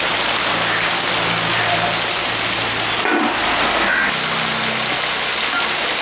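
Masala-coated fish pieces deep-frying in a wide steel pot of hot oil, a steady sizzle, with one sharp click about halfway through.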